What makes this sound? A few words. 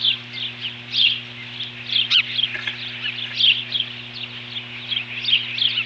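osprey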